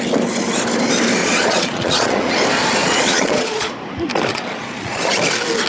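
R/C monster truck's motor revving in repeated rising and falling whines, with several sharp thumps as the truck hits the ramp and lands from its jumps.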